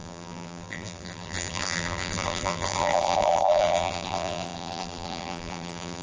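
Lemonade poured from a glass bottle into a glass mason jar, the liquid splashing into the jar as it fills. It is loudest about two and a half to three and a half seconds in, then trails off.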